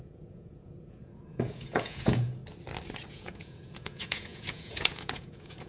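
Paper and packaging rustling and crinkling in the hands as a product card is picked up and handled, with a couple of louder knocks about one and a half seconds in. It starts after a quiet second and a half and dies away near the end.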